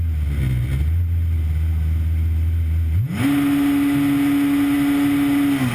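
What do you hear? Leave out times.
Peugeot 207 S2000 rally car's engine heard from inside the cockpit.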